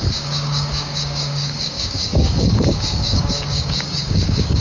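Insects chirping in a steady, rapid pulsing rhythm, high-pitched and unbroken, with a few low rumbles about halfway through and again near the end.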